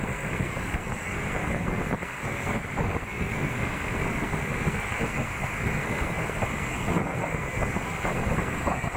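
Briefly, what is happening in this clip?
Steady engine and road noise of a moving bus, heard from inside through an open window, with wind buffeting the microphone.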